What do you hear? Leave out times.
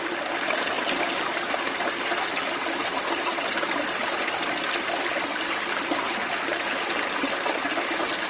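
Small waterfall trickling down a rock face and splashing steadily into a shallow pool of a mountain stream.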